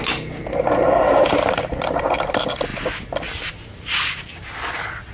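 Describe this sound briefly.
Sharp metallic clinks and scrapes as a scooter's front axle, spacers and wheel with its brake disc are pulled out of the fork and the wheel is set down on the floor.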